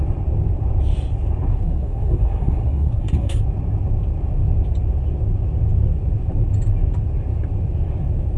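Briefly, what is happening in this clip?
Passenger train running at speed, heard from inside the carriage: a steady low rumble of wheels on rails, with a few brief high clicks over it.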